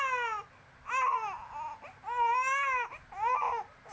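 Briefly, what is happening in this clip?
Baby vocalizing in a string of about a dozen short, high-pitched squealing calls, each rising and falling in pitch.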